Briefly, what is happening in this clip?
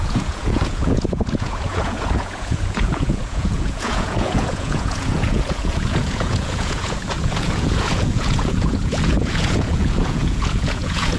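Wind buffeting the microphone over water rushing and splashing around a paddled kayak on a choppy river.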